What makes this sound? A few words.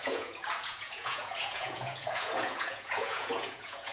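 running water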